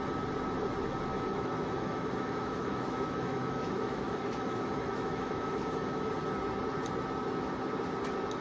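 Induction cooktop running at medium heat under a covered wok, a steady hum and hiss with a faint constant whine from its fan and coil. A few faint ticks come near the end.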